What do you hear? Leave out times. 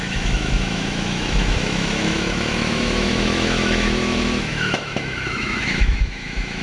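Go-kart engine heard from a helmet-mounted camera, revving up and falling away again and again as the kart brakes and accelerates through corners, with wind and rumble buffeting the microphone.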